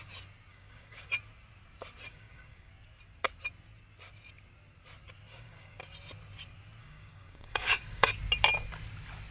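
Cleaver blade tapping and knocking on a wooden chopping block while slicing pork intestine, a scattered tick every second or so. About seven and a half seconds in comes a louder stretch of scraping and knocking as the cut pieces are gathered off the board.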